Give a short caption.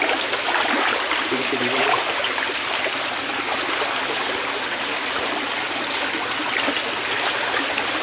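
Shallow forest stream flowing steadily over rocks.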